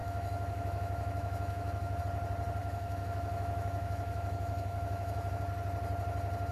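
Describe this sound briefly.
Abra water taxi's inboard engine running steadily under way, a constant low drone with a steady whine over it, heard from aboard the wooden boat.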